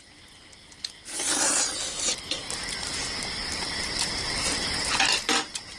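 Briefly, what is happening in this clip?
Someone eating ramen.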